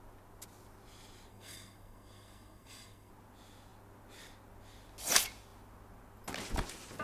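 Footsteps crunching on snow, about one every half second to second. About two-thirds of the way through there is a sharp scuff, then a heavy thud: a slip and a fall onto icy steps.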